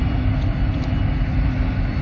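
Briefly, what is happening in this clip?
Krone Big X forage harvester chopping maize, with tractors running alongside: a continuous, steady engine drone with a thin high whine above it.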